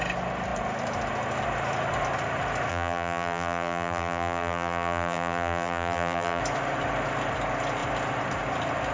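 Spin dryer's electric motor spinning the basket at speed, a steady mechanical hum with no change in pitch: the dryer running properly on fresh wiring.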